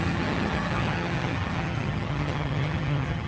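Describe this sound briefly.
Class 142 Pacer diesel railbus heard from inside the carriage while under way: the underfloor diesel engine drones steadily with the rumble of the running train.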